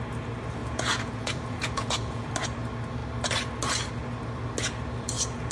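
Crumbled cornbread being mixed into sautéed vegetables in a pot, with irregular scrapes and knocks against the pot, a few each second.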